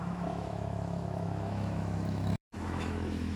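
A motor vehicle engine running with a steady low hum. The sound cuts out for an instant about two and a half seconds in, then the hum resumes at a slightly different pitch.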